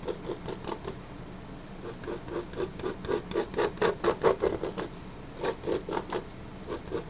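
Marker tip scratching on paper in quick back-and-forth sketchy strokes, about four a second with brief pauses, as an outline is darkened.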